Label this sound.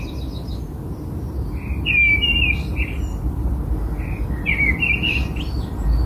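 bird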